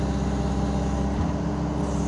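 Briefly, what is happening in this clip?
Case TR310 compact track loader's 74 hp four-cylinder turbo diesel running steadily at high throttle as the machine drives on its tracks.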